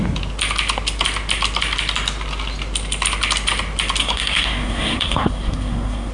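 Computer keyboard typing in several quick runs of keystrokes as a password is entered, followed near the end by one sharper, louder click.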